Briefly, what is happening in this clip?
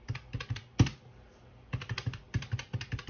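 Round keys of a desktop calculator clicking as numbers are punched in.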